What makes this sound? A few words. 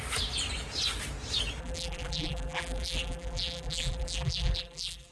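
rooster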